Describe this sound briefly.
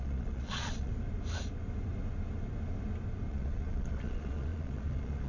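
Car driving slowly on a paved road, heard from inside the cabin: a steady low engine and road rumble whose engine note shifts a few times.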